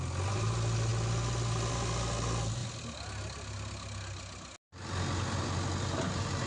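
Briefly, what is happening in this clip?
Diesel engines of a JCB 3DX backhoe loader and a tractor running steadily, the engine note swelling and easing as the machines work under load.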